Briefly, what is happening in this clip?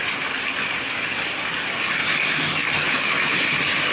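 Steady rain falling on a garden lawn and into the water of a paddling pool, an even hiss.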